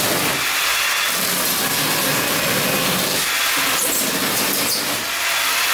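Handheld electric power tool running and cutting a channel for wire into the expanded-foam face of an insulated concrete form wall: a loud, steady hiss of the foam being cut.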